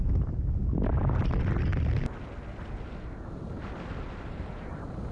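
Wind buffeting the microphone of a paraglider's harness-mounted camera in flight, a heavy low rumble that drops abruptly about two seconds in to a lighter, steady wind rush.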